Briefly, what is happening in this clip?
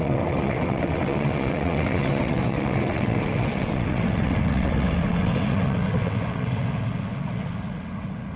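KA Prameks diesel multiple unit passing close by: a low engine drone with the wheels rumbling on the rails.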